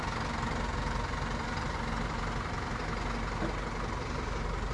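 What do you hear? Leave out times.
Wheel loader's diesel engine running steadily while the machine manoeuvres with its bucket raised.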